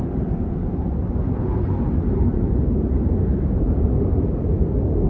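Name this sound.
rumble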